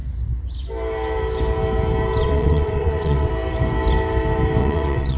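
Norfolk Southern locomotive air horn sounding one long blast of several notes together, starting about half a second in, as the train approaches. Birds chirp repeatedly over a low rumble.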